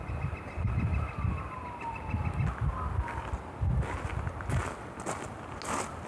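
Wind buffeting the microphone in low gusts, with a distant vehicle passing whose faint tone falls slowly in pitch through the middle. Near the end come a few crunching footsteps on a gravel path.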